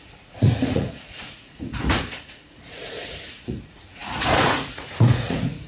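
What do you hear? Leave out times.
Interior doors being opened and bumped.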